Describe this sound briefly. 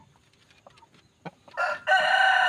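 A rooster clucking in a quick series of short notes.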